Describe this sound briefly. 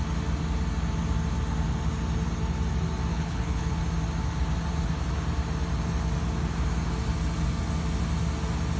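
Putzmeister Sika PM 500-PC shotcrete machine's engine running at a steady speed, powering the hydraulics that move its spraying boom.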